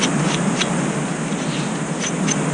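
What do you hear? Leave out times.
Scratching and combing at the scalp through thick curly hair to lift dandruff flakes.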